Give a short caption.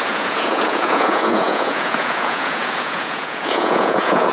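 A person slurping ramen noodles close to a clip-on microphone.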